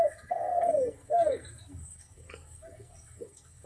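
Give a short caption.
Spotted dove (tekukur) cooing.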